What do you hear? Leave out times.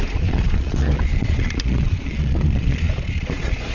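Mountain bike rolling down rocky singletrack: the bike rattles over rock and dirt with many sharp clicks and knocks on top of a steady low rumble.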